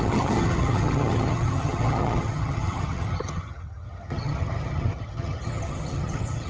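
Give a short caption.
CAF Series 7000 electric multiple unit pulling out of the station and running past.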